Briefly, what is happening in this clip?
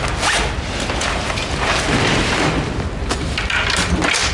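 A police ballistic vest being taken off: several short tearing rasps from its hook-and-loop straps being pulled open, with clothing rustling, over a low steady hum.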